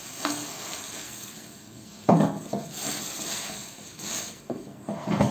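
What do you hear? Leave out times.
Clear plastic wrapping crinkling and rustling as it is pulled off a plastic-bodied wet-and-dry vacuum cleaner.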